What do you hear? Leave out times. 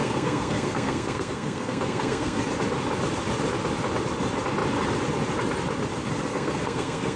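EMD WDP4D diesel-electric locomotive sounding its horn in one long blast as it approaches at speed.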